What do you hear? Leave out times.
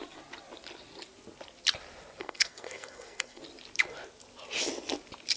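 Close-miked eating: chewing, smacking and sharp wet mouth clicks as soup-soaked meat is torn from the bone and bitten, with scattered louder smacks.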